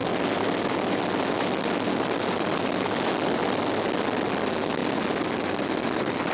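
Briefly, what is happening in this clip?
Wind rushing over the microphone, with OCC custom choppers' engines running steadily beneath it at highway cruising speed.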